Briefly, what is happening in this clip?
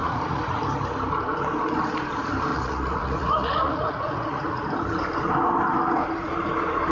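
Two forklift engines running steadily while they work.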